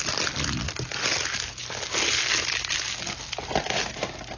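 Plastic packaging wrapper crinkling as it is handled, starting suddenly and thinning out near the end.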